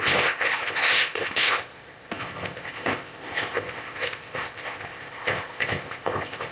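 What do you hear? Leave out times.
Kittens scrambling in and around cardboard boxes.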